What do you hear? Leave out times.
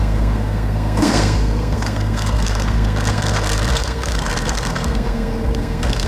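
Kitchen handling noise: a plastic piping bag crinkling and a spatula working in a metal saucepan, with faint scattered rustles and clicks.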